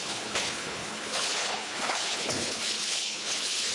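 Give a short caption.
A shattered but still one-piece sheet of shatterproof safety glass crackling and crunching as it is bent and pushed into a metal skip.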